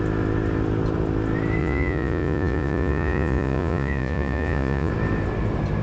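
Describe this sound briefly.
Motorcycle engine running under way, its steady note breaking off and resuming several times.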